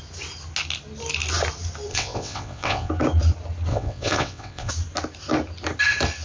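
A Phillips screwdriver working out the screws of the plastic battery hold-down clamp in an electric knapsack sprayer, giving small irregular clicks and scrapes. A low steady hum runs underneath.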